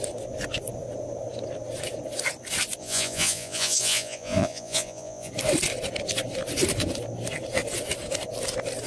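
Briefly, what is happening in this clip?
Glossy slime being stretched, pressed and squished by hand, giving many short sticky crackles and clicks.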